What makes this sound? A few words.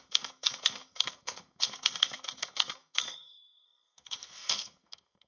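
typing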